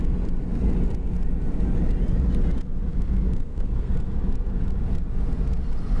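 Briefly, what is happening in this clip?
Steady low rumble of a car's road and engine noise heard from inside the cabin while driving at highway speed.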